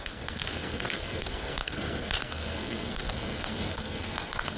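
Spoon clicking and scraping in a small container of chipotle adobo sauce as the sauce is scooped out, in irregular sharp clicks. Under it, a steady sizzle from onions cooking in a pan.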